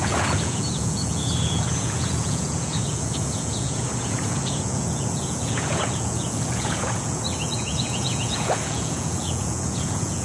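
Small lake waves lapping and washing against the boulders of a stone breakwater, a steady outdoor wash with a low rumble underneath and a few faint short chirps.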